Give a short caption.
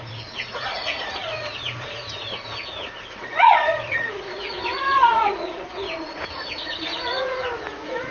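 Chickens clucking in a farmyard.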